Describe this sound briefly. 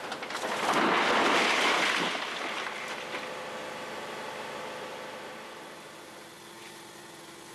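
A vehicle engine idling steadily.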